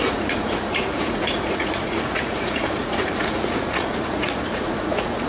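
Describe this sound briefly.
Close-miked chewing of toasted grilled cheese sandwich.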